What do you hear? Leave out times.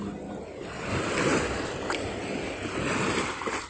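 Shallow seawater lapping and splashing at the surface, swelling and easing.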